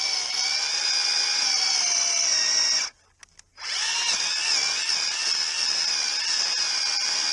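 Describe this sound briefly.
Worx WG322 20V cordless electric chainsaw with a 10-inch bar cutting into a thick log.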